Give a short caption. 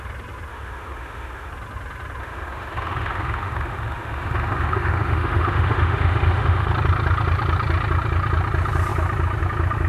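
ČSD class 751 diesel locomotive's six-cylinder diesel engine running steadily as it hauls a freight train. It grows louder as the train approaches.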